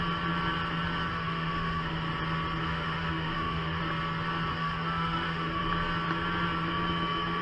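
Snowmobile engine running at a steady cruise with a constant droning hum and a higher whine over it, muffled as heard through a waterproof camera housing.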